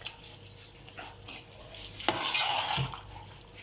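A slotted metal spatula stirs a wet mix of lentils in an aluminium pot, scraping and clinking against the metal. There are scattered light clicks, with a louder stretch of scraping about two seconds in.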